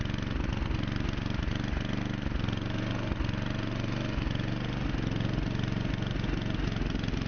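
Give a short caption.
Petrol snowblower engine running steadily.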